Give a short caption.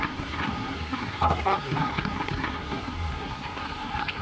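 Yamaha motorcycle riding at about 30 to 40 km/h.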